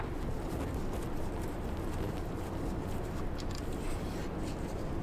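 Gloved hands handling a rubber breather hose and parts in a car's engine bay: soft rustling and scraping, with a couple of sharp clicks in the first second.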